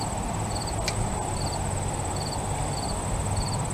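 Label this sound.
cricket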